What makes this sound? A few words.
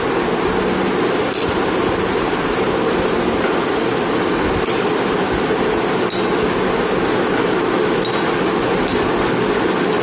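spoon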